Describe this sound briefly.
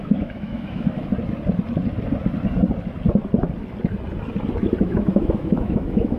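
Geothermal hot stream flowing and boiling, a steady low rumble full of irregular small pops and gurgles.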